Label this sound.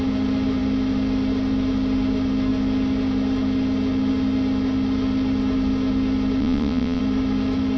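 amplifier drone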